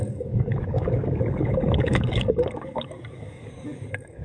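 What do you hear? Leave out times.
Scuba diver's regulator breathing underwater.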